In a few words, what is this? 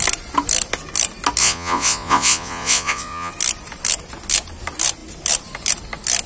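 ratchet wrench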